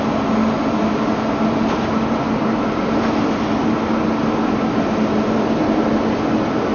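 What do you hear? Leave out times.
Warsaw Metro train running through the tunnel: a steady rumble and hum.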